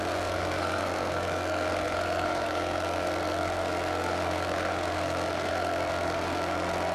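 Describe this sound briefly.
RPS Hawk 250's single-cylinder four-stroke engine running steadily under way through a decatted CRF230 exhaust, picked up by a handlebar-mounted camera along with wind noise.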